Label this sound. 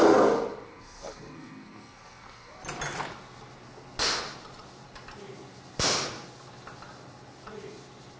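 hammer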